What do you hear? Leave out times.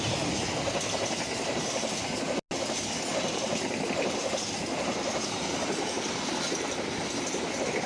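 Argo Parahyangan passenger train, hauled by a diesel locomotive, passing close at speed.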